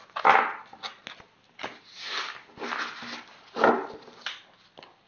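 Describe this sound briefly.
Oracle cards gathered up from a cloth-covered table and shuffled by hand: irregular swishes, slides and light taps of the card deck.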